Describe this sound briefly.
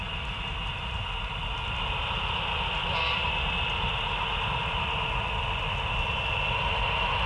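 Diesel locomotive running sound of a model freight train: a steady engine rumble and drone that grows gradually louder as the train approaches.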